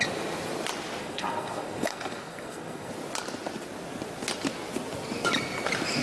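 A badminton rally: sharp racket strikes on the shuttlecock about once a second, with shoes squeaking on the court mat and the murmur of a hall crowd behind.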